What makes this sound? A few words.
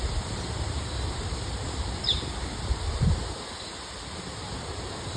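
bird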